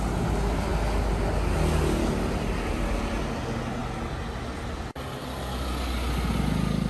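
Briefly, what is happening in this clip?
Street traffic in several short clips: box truck engines and motorbikes running and passing, a steady rumble that shifts at each cut.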